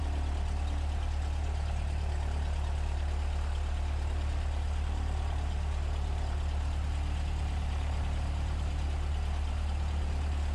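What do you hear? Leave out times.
Cessna 152's four-cylinder Lycoming engine and propeller droning steadily.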